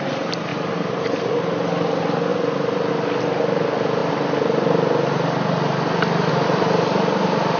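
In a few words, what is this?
vehicle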